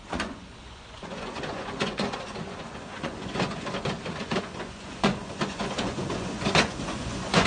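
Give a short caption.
Heavy earthmoving machine's diesel engine running under a stream of sharp clanks and knocks.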